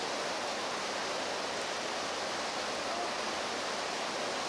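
Steady rushing of flowing water, an even unbroken roar with no change in level.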